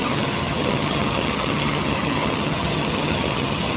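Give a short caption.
Whitewater rapids of a fast mountain river rushing over and around boulders: a loud, steady rush of water.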